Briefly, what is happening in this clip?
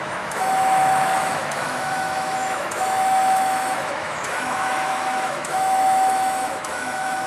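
Mimaki GP-604 direct-to-garment inkjet printer printing a t-shirt.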